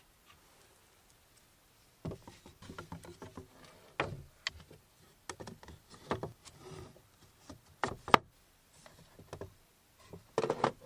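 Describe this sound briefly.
Wooden crate and wooden boards being handled: scattered taps, clicks and sharp knocks as things are moved and set down.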